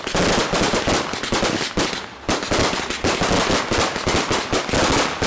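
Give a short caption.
Aerial fireworks at close range.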